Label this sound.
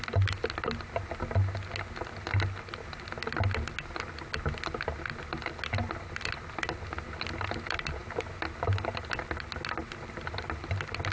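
rain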